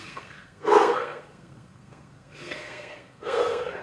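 A man breathing hard after an exercise set, out of breath from the effort: three heavy breaths, the first, about a second in, the loudest.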